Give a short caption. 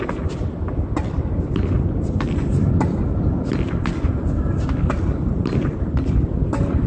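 A ball being hit against a wall over and over.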